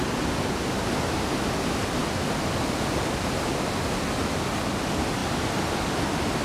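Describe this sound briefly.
Dam spillway and waterfall in heavy flow: a loud, steady rush of whitewater pouring down the concrete channel and over the falls.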